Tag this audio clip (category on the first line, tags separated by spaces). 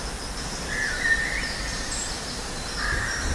Soundscapes > Nature
alice-holt-forest artistic-intervention field-recording modified-soundscape nature phenological-recording raspberry-pi weather-data